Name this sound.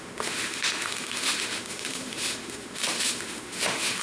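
knife chopping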